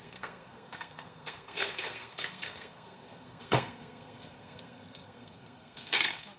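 Clinks and clatters of kitchen utensils against a stainless steel pot and a plate, with a scattering of small knocks, a sharp one about halfway through and a louder clatter near the end.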